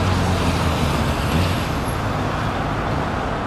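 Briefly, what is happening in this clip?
Steady running noise of a vehicle in motion, starting suddenly.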